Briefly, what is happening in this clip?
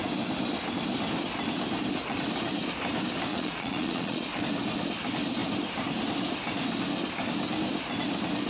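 Wagons of a long goods train rolling past close by, steel wheels clattering over the rail joints in a steady rhythm.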